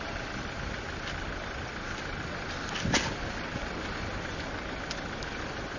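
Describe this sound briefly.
Steady low rumble of a motor vehicle's engine and road noise.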